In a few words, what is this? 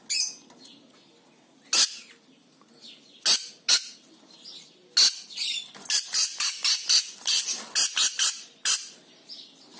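lorikeet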